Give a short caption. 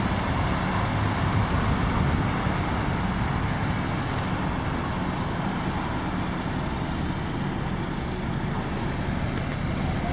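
Steady road traffic noise: an even low rumble and hiss that keeps up throughout.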